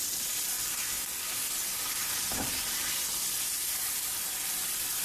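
Beef roast searing in hot sunflower oil in a cast iron frying pan: a steady loud sizzle. A brief knock about two and a half seconds in as the meat is turned with a slotted spatula.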